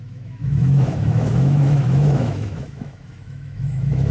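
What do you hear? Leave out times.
Mitsubishi Montero's engine running and revving under load off-road.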